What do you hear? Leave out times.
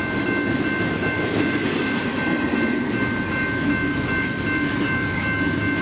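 A long double-stack container freight train rolling past: the steady rumble and rattle of its well cars on the rails, with a steady high-pitched tone running through it.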